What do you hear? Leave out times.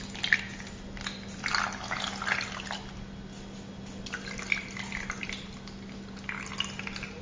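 Thin watery tomato sauce poured slowly from a bowl into a pot of stuffed peppers: faint trickling and dripping in a few short spells, over a faint steady hum.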